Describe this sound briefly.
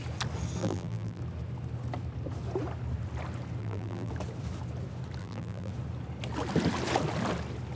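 Kayak paddle strokes splashing in river water, several in two pairs, over a steady low hum.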